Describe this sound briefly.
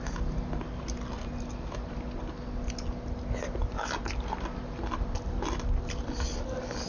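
A person chewing and biting food close to the microphone: wet mouth clicks and small crunches.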